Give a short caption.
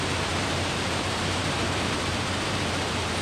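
Plasser & Theurer RMW 1500 ballast cleaning machine at work: its engines and conveyors make a steady, dense noise over a constant low hum, with ballast stone moving through the machine.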